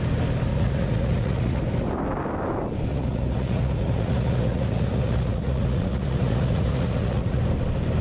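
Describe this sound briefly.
Tour cruise boat's engine running with a steady low hum while the boat is underway, with wind buffeting the microphone and water rushing along the hull.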